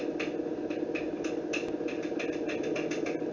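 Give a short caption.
Spoon clinking rapidly against the inside of a mug while coffee is whipped by hand, in three runs of quick taps.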